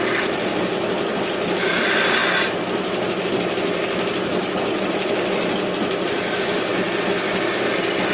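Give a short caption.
Wood lathe running with a steady motor hum while a turning gouge cuts the spinning wooden spindle.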